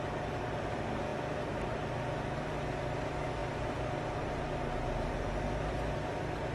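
Steady hum of a car engine idling, with an even background noise and no sharp events.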